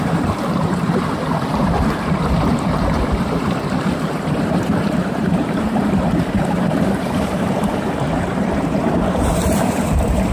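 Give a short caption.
Small shallow creek running and babbling over rocks, a steady rush of water.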